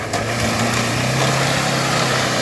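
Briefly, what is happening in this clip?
A 4x4 SUV's engine revving up and down repeatedly as it drives through a muddy track.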